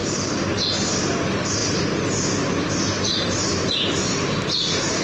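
A bird chirping over and over, short high chirps about twice a second, over a steady background hiss.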